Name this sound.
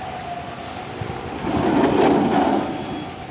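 excavator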